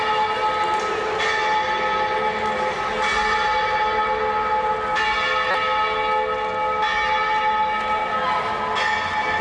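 A church bell tolling steadily, struck about every two seconds, each stroke ringing on into the next.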